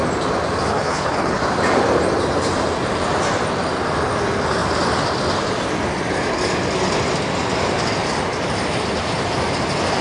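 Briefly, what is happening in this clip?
Empty covered hopper wagons of a grain freight train rolling past.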